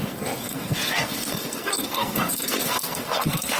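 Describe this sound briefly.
Two dogs play-wrestling in deep snow, making short whines and yips as they mouth at each other, amid scuffling noises.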